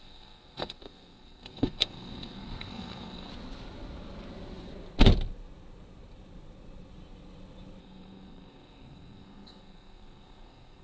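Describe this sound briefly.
Car door being opened and slammed shut.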